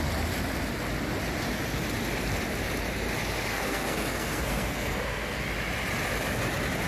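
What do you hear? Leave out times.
Sea waves washing against a rocky sea wall.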